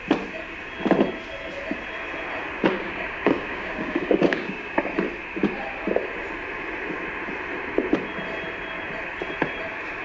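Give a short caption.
Doppler ultrasound probe's audio output.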